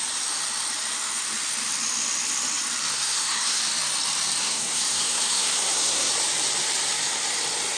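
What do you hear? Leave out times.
Battery-powered plastic toy trains running on plastic track: a steady whirring of their small electric motors and wheels.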